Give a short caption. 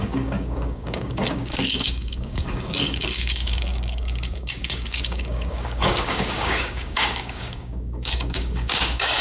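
Handling noise of a wall toggle switch and its wires being worked at an electrical box: scattered clicks and rustles over a low steady hum.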